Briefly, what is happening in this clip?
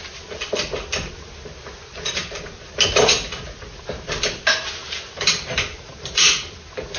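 Irregular metallic clinks and knocks as a VW T25/T3 front brake caliper is rocked and worked off the brake disc.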